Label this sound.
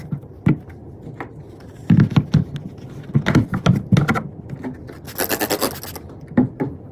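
sharpening stone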